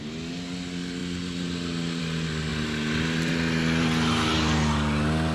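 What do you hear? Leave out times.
Small 90cc two-stroke ATV engine running under riding load.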